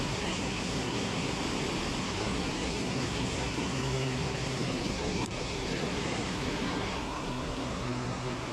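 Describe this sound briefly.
Steady rushing of a shallow river flowing over rocks and a small weir.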